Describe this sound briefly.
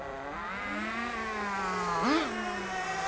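Small nitro-methanol engine of a 4WD RC car revving up and down as it is driven.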